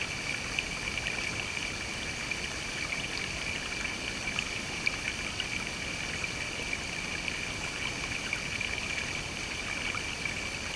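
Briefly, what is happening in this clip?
Shallow creek water running over rocks: a steady babble with many tiny splashes.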